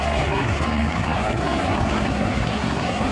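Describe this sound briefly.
Heavy off-road truck engine pulling hard under load, loud and steady after a sudden rise a moment in.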